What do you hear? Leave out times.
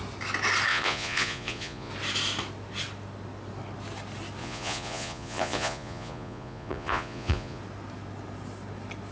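Cardboard and paper Blu-ray packaging handled and set down on a table.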